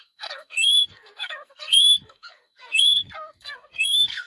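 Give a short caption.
A young grey francolin (Dakhni teetar) calling over and over in short, sharp, high calls.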